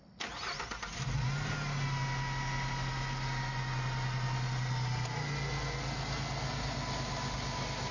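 A 2017 Ford Transit 350 van's engine being started after an oil change. The starter cranks briefly about half a second in, the engine catches and runs at a raised idle, and about five and a half seconds in it settles into a steady idle.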